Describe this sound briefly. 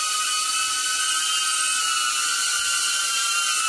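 DJI Avata FPV drone's propellers whining steadily in flight, several close tones that waver slightly in pitch as the motors adjust.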